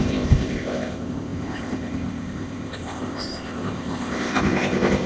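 New Texas Giant roller coaster train running along its track: a loud rumble and clatter of wheels on rail that swells again near the end.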